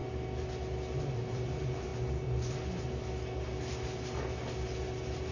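Steady hum of sandwich-shop equipment, holding several fixed pitches over a low rumble, with a few faint light clicks and rustles of toppings being handled.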